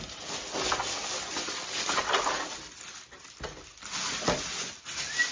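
Clear plastic bag crinkling and rustling as it is handled with a gun inside, with a couple of sharp knocks about two-thirds of the way through.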